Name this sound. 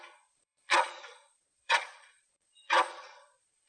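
clock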